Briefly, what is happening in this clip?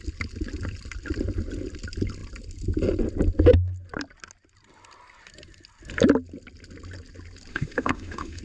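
Water sloshing and gurgling around a camera held underwater by a swimmer, over a steady low rumble, with scattered sharp clicks and knocks.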